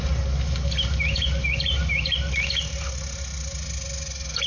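A songbird singing a quick run of about five identical swooping notes, each dipping and rising again, over a second and a half or so, then falling quiet. A faint steady low hum of background noise lies underneath.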